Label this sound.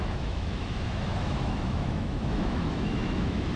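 ocean waves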